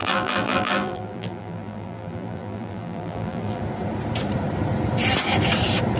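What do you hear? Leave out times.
Cordless rivet gun at work on a steel plate: short whirring pulls that end in a snap, a couple of times.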